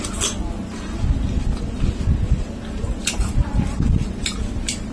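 Biting into and chewing a slice of juicy watermelon close to the microphone: wet mouth sounds with a few sharp clicks, the loudest thuds a little after the middle.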